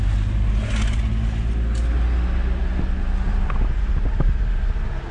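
A car running along a road, heard from inside the cabin: a steady low rumble of engine and road noise, with a few light clicks and rattles.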